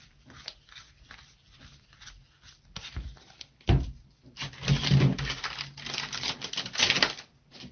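A trading-card booster pack's wrapper being torn open and crinkled, with cards clicking as they are handled. There is a sharp knock about three and a half seconds in and louder bursts of crackling around five and seven seconds.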